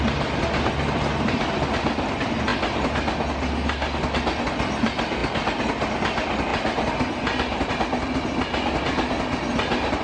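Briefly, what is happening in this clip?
Coaches of the Udaipur–Delhi Sarai Rohilla Humsafar Express passing at speed on a non-stop run.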